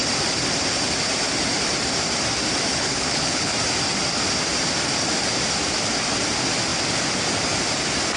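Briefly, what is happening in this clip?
Tropical forest ambience: a constant high insect drone over a steady, even rushing noise.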